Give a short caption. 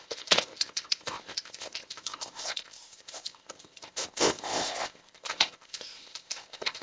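Two people eating noodle soup: noodles slurped and soup sipped from bowls in short, irregular bursts.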